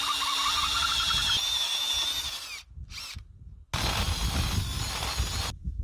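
Cordless drill boring a hole into a wooden corner post: the motor runs for about three seconds, stops for about a second, then runs again for nearly two seconds before stopping.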